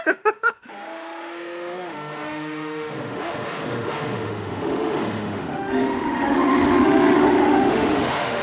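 Racing car engine running hard, its pitch climbing and dropping back again and again as it shifts through the gears, loudest between about five and a half and eight seconds in, then cutting off suddenly.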